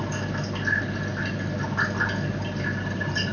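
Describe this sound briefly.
Brewed coffee dripping from a Hario V60 paper filter into a glass server: faint, irregular drips as the bed drains.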